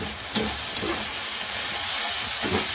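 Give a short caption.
Red chili spice paste sizzling in hot oil in a non-stick frying pan as a spatula stirs it through toasted desiccated coconut, scraping the pan with repeated irregular strokes.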